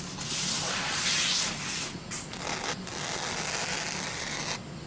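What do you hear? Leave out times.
Fingertips rubbing and scraping over sheets of textured scrapbook paper and glitter cardstock in a steady papery hiss. A few short, sharper rasps come as the sheets are shifted and swapped.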